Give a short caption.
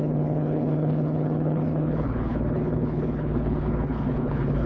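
A 99–04 Mustang GT's 4.6-litre V8 exhaust heard at the tailpipe while driving, through a DNA Motoring cat-back with a JBA off-road H-pipe.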